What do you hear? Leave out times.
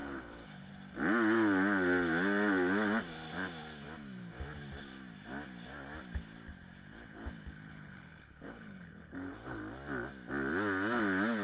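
Honda CRF250 dirt bike's single-cylinder four-stroke engine ridden hard, heard from a camera on the bike: several long bursts of throttle with the revs rising and falling through the gears, and quieter off-throttle stretches between them with clattering over the bumps.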